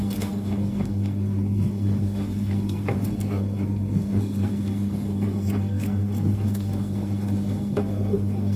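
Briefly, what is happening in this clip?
Instant-noodle seasoning sachets being snipped open with scissors and handled over a ceramic plate.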